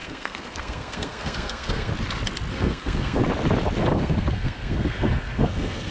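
Wind buffeting the microphone while a downhill mountain bike (Specialized Demo 8) rolls down a dirt-and-gravel track, growing louder as it picks up speed, with tyre crunch and knocks and rattles over bumps in the second half.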